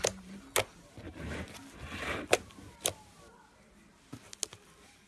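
Thick slime being pressed and poked with the fingers, giving about eight sharp pops as trapped air bursts, irregularly spaced. There is a softer squishing about one and a half seconds in.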